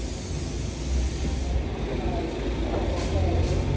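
Steady low rumble of background vehicle noise, with a faint mid-range clatter from about a second in.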